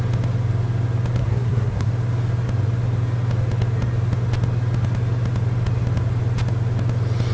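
A steady low hum, with a few faint scattered ticks above it.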